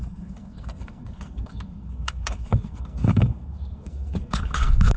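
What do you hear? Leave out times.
Scattered clicks, taps and scrapes of hands handling a small aerosol diffuser and plastic parts in a car's passenger footwell, brushing the rubber floor mat.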